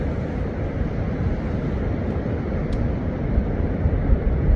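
Steady wind and sea-wave noise at a breakwater, heaviest in a low rumble, with one light click about two and a half seconds in.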